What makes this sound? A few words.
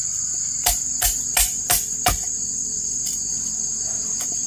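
tool strikes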